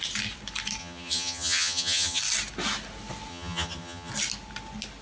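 Baking parchment being peeled by hand off the underside of a hot sponge cake sheet: short bursts of paper crinkling and tearing, loudest about two seconds in.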